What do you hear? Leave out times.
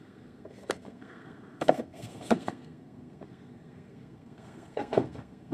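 Cardboard action-figure window boxes being handled and set down on a stack.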